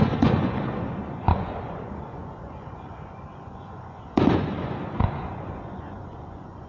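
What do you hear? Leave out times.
Aerial firework shells bursting in the sky.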